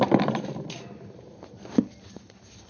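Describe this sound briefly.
Handling noise from a badminton racket being laid down on a tiled surface.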